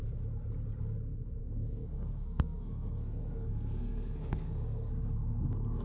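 A boat engine running steadily with a low rumble. There is one short sharp click about two seconds in.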